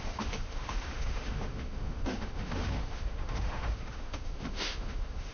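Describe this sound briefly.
Wind buffeting the microphone on a small open boat at sea, a steady low rumble, with trickling water and a few scattered knocks and clatters from handling gear on deck.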